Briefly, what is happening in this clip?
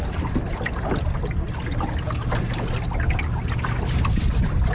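Small waves lapping and splashing against the wooden hull of a CLC Skerry sailboat under way, with many small irregular splashes.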